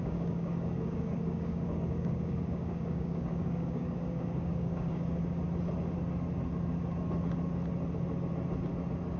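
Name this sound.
diesel train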